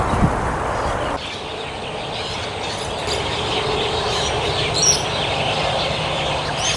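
Outdoor ambience with small birds chirping and calling against a steady background hiss. A low rumble under it cuts off abruptly about a second in.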